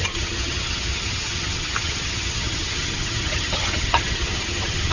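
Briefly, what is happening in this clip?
Small tomatoes sizzling in hot oil in a metal wok over a wood fire, a steady frying hiss.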